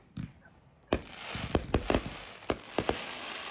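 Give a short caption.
Aerial fireworks going off overhead in quick succession.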